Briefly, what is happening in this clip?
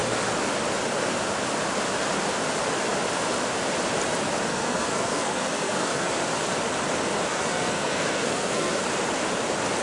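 Steady rushing of a wide river's whitewater rapids, an even hiss with no breaks or distinct events.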